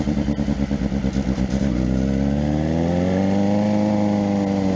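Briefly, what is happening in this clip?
Fuel-injected Yamaha 600 inline-four sport-bike engine swapped into a Honda 450R ATV, running under way. Its revs climb and fall repeatedly.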